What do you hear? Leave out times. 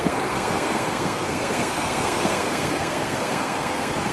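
Steady rushing noise of sea surf breaking on the shore.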